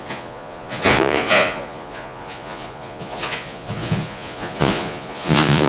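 Cardboard packaging and plastic-wrapped parts being handled: a series of short rustles and knocks, loudest about a second in and again near the end.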